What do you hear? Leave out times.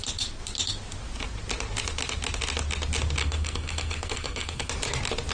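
Long fake nails tapping and scratching on a plastic shower-gel bottle.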